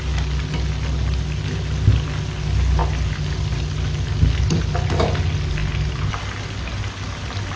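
Marinated chicken tikka pieces deep-frying in hot ghee in a wok, a few minutes in: steady sizzling and bubbling, with a few light clinks as a wire skimmer turns the pieces.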